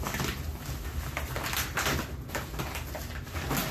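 Rustling and handling of a shipping package being opened, with a few sharp clicks and knocks, the loudest nearly two seconds in and again near the end.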